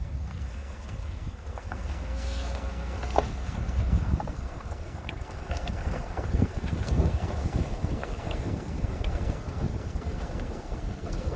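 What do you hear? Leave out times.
Wind rumbling and buffeting on the microphone.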